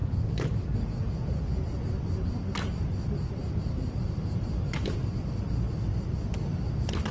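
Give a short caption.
Evzone guard's hobnailed tsarouchia shoes striking the marble paving in a slow ceremonial march.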